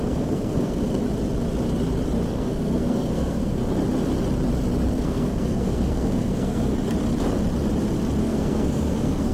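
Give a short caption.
Briggs & Stratton LO206 four-stroke single-cylinder kart engine at race speed, heard on board the kart, its pitch rising and falling as it revs through the corners.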